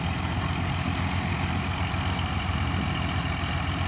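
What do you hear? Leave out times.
Massey Ferguson 240 tractor's three-cylinder diesel engine running steadily under load, powering a belt-driven thresher as it is fed straw, with the thresher's whir and rattle over the engine.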